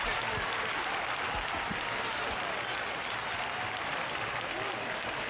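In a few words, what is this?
crowd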